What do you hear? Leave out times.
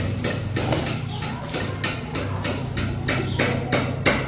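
Hands working white powder in a metal basin.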